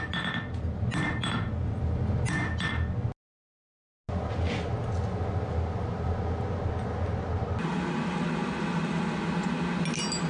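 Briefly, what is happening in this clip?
Hand hammer striking a red-hot steel reinforcement bar on an anvil.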